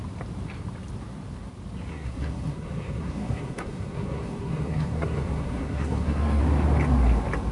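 A person chewing a mouthful of soft, sauce-soaked fried chicken sandwich, with scattered small wet mouth clicks. A low rumble swells about six seconds in and fades a second later.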